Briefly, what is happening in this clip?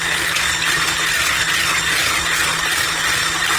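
Electric stick blender with a whisk attachment running at a steady speed, beating eggs in a plastic bowl: a steady motor hum with the whisk's rattle against the bowl.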